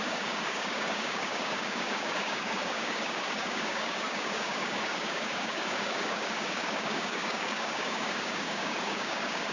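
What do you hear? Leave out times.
Small mountain stream cascading over rocks in a steady, unbroken rush of water.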